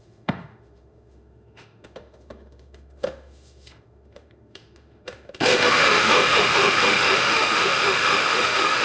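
A few knocks and clicks as the Nutribullet cup with its blade lid is fitted onto the base. About five seconds in, the Nutribullet's motor starts and runs steadily, blending soaked Irish sea moss and water toward a smooth gel.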